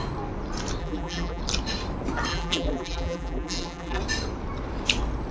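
Close-up eating sounds of a person eating rice by hand: fingers working rice on a plate and chewing, with a scatter of short, sharp clicks and smacks over a steady low background hum.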